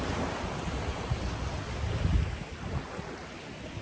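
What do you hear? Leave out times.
Small waves breaking and washing up on a sandy beach.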